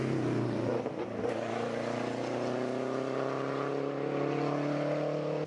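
Lancia Delta Integrale rally car's turbocharged four-cylinder engine at full throttle, its note climbing steadily for several seconds as the car accelerates. Near the end the engine sound cuts off suddenly, leaving a much fainter sound.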